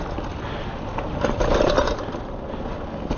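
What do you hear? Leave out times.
Mountain bike ridden along a dirt trail: tyres running over dirt and gravel, with frequent knocks and rattles from the bike over bumps and a low rumble of wind on the microphone.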